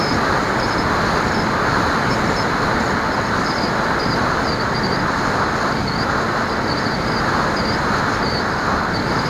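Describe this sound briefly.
Bixler foam RC plane in flight, heard through its onboard camera: the electric pusher motor and propeller run steadily under a rush of wind, with a thin steady whine.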